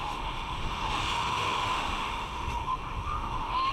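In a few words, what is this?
waves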